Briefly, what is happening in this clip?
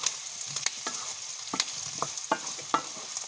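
Meat and onions frying in a pan, with a steady sizzle.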